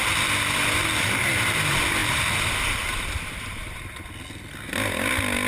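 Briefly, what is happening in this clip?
Honda motocross bike's engine revving hard under racing throttle, its pitch rising and falling again and again through the gears.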